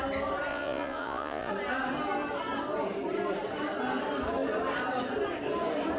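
Many people talking at once in a large room: steady, overlapping chatter of a gathered crowd, with no single clear voice.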